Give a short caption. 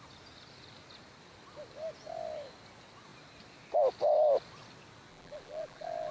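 Spotted dove cooing on the ground: a few soft coos early on.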